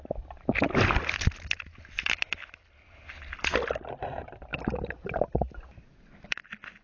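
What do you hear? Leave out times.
Sea water splashing, sloshing and gurgling around a mouth-mounted GoPro as it dips in and out of the water, in irregular bursts with a few quieter moments.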